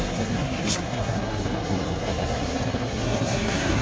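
Steady rumble and hiss of a vehicle on the move, engine and road noise with no changes in pitch.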